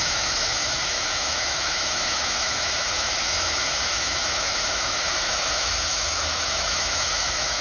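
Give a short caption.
Steam locomotive blowing off steam.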